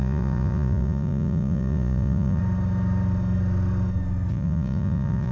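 Kubota BX25 sub-compact tractor's three-cylinder diesel engine running steadily while its backhoe is worked, with a few light clicks about three-quarters of the way through.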